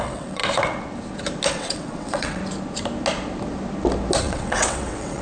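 Irregular sharp clicks and knocks, about a dozen, from hands working the handle grip of a Moza Air 2 handheld gimbal.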